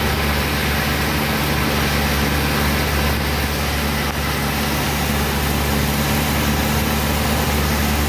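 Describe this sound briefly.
Cessna 152's four-cylinder Lycoming O-235 engine and propeller heard from inside the cockpit, a steady loud drone during a low pass over the runway.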